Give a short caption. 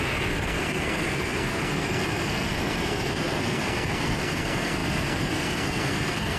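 Steady roar of a large waterfall in monsoon flood, a cascade of heavy water falling about 50 feet, heard close up.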